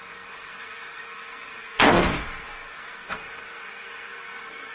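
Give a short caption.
A Sharps rifle in .45-70 fires a single shot, a sharp report with a short reverberating tail.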